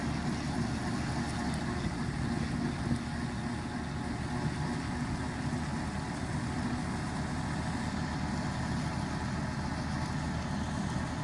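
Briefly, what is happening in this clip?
Tractor engine running steadily under load while it pulls a straw reaper (wheat straw cutter) that cuts and chops wheat stubble into bhusa.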